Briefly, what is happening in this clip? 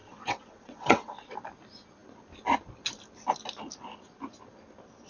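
Close-miked chewing and wet mouth sounds of someone eating pancit canton noodles, in scattered short clicks and smacks.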